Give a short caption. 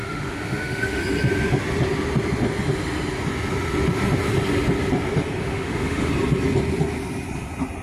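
Adelaide Metro 4000 class electric train pulling away from the platform at close range.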